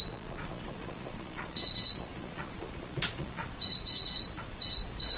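Tefal Easy Fry & Grill XXL air fryer's touch control panel beeping, a short high beep for each tap as the cooking time is stepped down to five minutes. The beeps come singly and in quick runs, most of them in the last two seconds.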